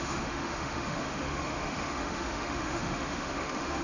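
Red double-decker bus engine idling close by with a steady low hum, over the general noise of city traffic.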